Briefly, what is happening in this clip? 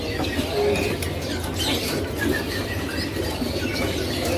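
Caged songbirds giving scattered short chirps and fluttering their wings, over a steady low hubbub of a busy bird market.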